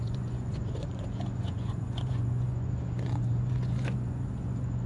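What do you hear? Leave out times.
A knife cutting fillets from a northern snakehead's scaly body, making scattered small scrapes, crackles and clicks.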